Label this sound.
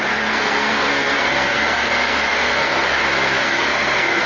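motorcycle engine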